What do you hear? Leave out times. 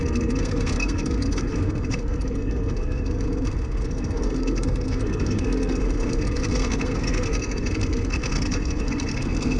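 Soapbox car coasting fast downhill: a steady, loud rumble of its wheels rolling on tarmac, mixed with rushing wind, with no engine.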